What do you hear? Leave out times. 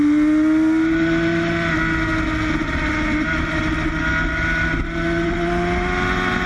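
Sportbike engine at track speed, recorded onboard.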